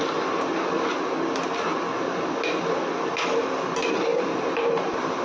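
A metal spoon stirring a thin spiced gravy in a nonstick kadai, clicking against the pan several times in the second half, over a steady low hum.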